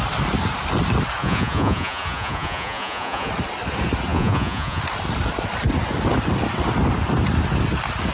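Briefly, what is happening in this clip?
Wind buffeting the microphone in irregular gusts.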